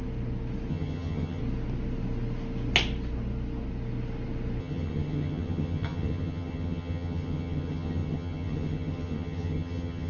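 Plastic flip-top cap on a squeeze bottle of colour shampoo snapping open with one sharp click about two and a half seconds in. A fainter click follows around five and a half seconds in, over a steady low hum.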